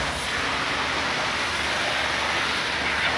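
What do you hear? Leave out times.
High-pressure washer lance spraying a jet of water into a car's interior and over the seats: a steady, loud hiss.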